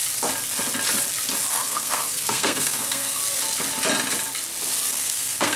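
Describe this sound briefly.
Mashed potato filling sizzling steadily in oil in a kadai as it is fried down.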